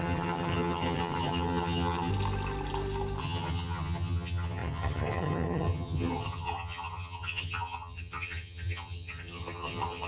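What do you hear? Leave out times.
Brewed coffee running in a thin stream from a Breville Grind Control drip coffee maker into a glass carafe, over a steady low hum.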